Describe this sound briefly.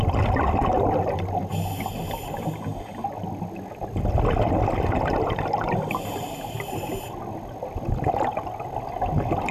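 Scuba regulator breathing heard underwater: a short hiss of inhalation through the demand valve.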